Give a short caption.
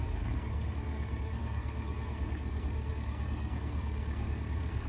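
Heavy diesel equipment engine running steadily.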